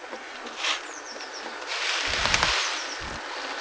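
Water sloshing and splashing as people wade in a shallow brook and drag debris out of it, with a louder stretch of splashing about two seconds in.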